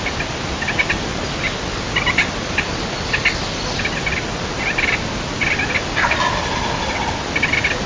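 Wild turkeys feeding and calling softly: a faint, irregular string of short clucking calls, one or two a second, with a longer drawn-out call about five and a half seconds in.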